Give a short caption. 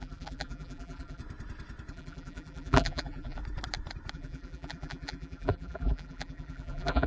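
Motorized outrigger boat's engine running steadily under way.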